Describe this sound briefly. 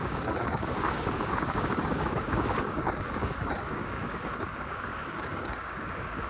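Wind buffeting the microphone, a heavy low rumbling rush with a few faint ticks.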